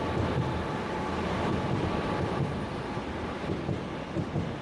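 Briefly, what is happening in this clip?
A vehicle engine running, with wind noise on the microphone.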